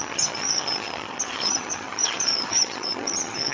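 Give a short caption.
Common kingfishers giving a rapid series of short, high, sharp whistled calls over a steady rush of flowing river water.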